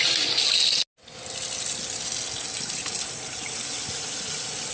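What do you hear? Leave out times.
Water running from a flexible gooseneck faucet's spray head.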